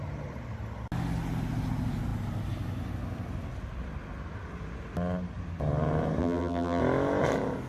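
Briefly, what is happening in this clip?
Car engines accelerating hard on a street, in several short takes joined by sudden cuts.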